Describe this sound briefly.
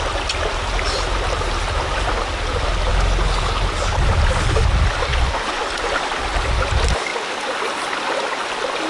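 A stream running steadily over rocks.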